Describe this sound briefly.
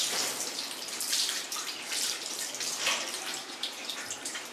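Water running from a handheld shower sprayer and splashing onto a wet cat and the floor of a grooming tub, steady throughout with scattered splashes.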